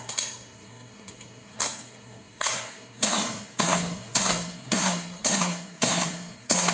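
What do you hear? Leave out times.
M4-style airsoft rifle running on compressed air through a hose into its magazine, firing single shots, each a sharp crack with a short echo. A few shots come spread out.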